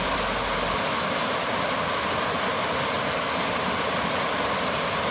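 Water rushing down a series of cascades, running high after a weekend of rain: a steady, even rush.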